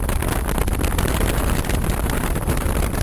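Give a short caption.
Steady, loud rumble of a car driving, road and engine noise heard from inside the moving car.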